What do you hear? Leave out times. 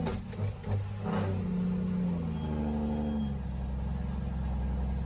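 Cummins M11 Select Plus straight-six diesel in a Freightliner FLD, heard from inside the cab, pulling under load through the gears of its 18-speed transmission.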